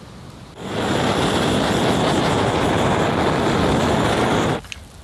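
Handheld gas blowtorch running with a steady hiss for about four seconds, melting and scorching the cheese on top of the bacon-wrapped cutlet. It starts about half a second in, cuts off sharply, and a small click follows.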